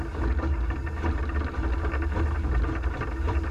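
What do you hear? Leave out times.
Steady rumble and clatter inside the cab of a Peckett & Sons industrial steam locomotive running under way.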